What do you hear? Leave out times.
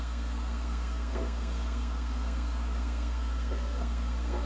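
Steady low hum from a portable Blu-ray player as it loads a disc, with a few faint short clicks and whirs from the disc drive.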